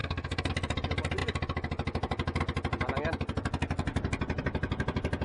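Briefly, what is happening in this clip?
Outrigger fishing boat's engine running steadily at trolling speed, a loud, fast, even chugging beat.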